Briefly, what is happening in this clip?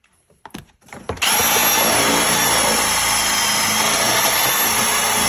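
A few light knocks.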